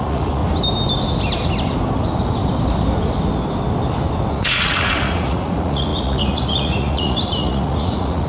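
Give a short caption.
A wooden staff swung hard through the air, three sharp swishes.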